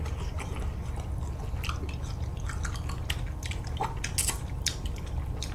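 Close-miked wet mouth sounds of people eating red bean ice bars: scattered soft lip smacks, sucks and clicks over a steady low hum.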